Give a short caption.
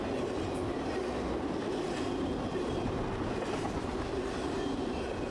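CSX intermodal freight train's container and trailer cars rolling past at speed close by: a steady loud rumble and rattle of steel wheels on rail, with clicking over rail joints and many brief high wheel squeals.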